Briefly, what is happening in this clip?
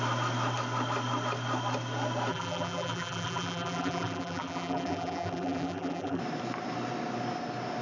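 Electric deli slicer's motor running with a steady hum as its blade slices tomatoes and pickles.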